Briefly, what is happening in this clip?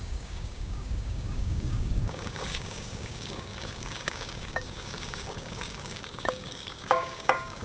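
Large kitchen knife cutting goat's-milk cheese on a wooden board.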